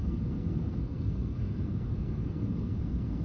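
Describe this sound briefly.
Steady cabin noise of an Airbus A321 on approach: a constant low rumble of engines and airflow, with a faint steady hum above it.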